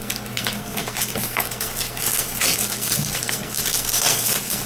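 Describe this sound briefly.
Hands handling plastic and paper packaging on a table: faint, irregular clicks and crinkles.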